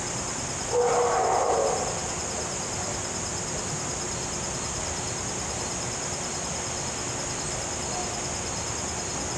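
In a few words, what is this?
animal call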